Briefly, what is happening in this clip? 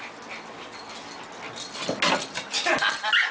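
Two small dogs play-fighting.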